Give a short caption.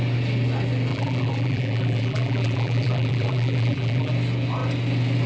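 Commercial countertop rotisserie oven running with a steady low hum.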